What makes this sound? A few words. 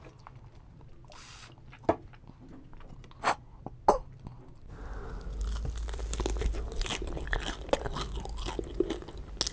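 chewing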